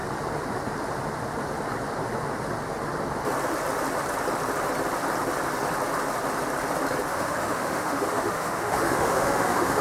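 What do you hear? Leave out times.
Small waterfall splashing into a rocky pool, a loud, steady rush of water.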